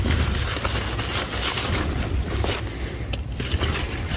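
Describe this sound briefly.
Rustling and crinkling of winged-bean vines and leaves being handled while beans are picked.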